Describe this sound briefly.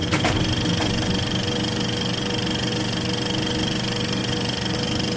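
Steady machine-like whirring hum made of several held tones.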